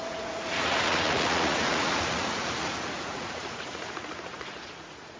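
Apollo command module splashing down in the ocean: a loud rushing splash about half a second in that slowly dies away and cuts off near the end.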